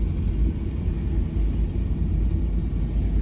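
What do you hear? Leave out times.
Steady low rumble of a car driving, with engine and tyre noise heard from inside the cabin.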